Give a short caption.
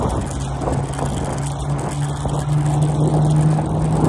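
Wind buffeting the microphone and tyre noise from a bicycle being ridden along a paved path.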